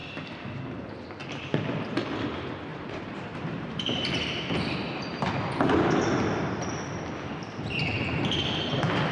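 Futsal being played on a wooden gym floor: short, high squeaks of sneakers on the boards recur throughout, with the thuds of the ball being kicked and bouncing a few times.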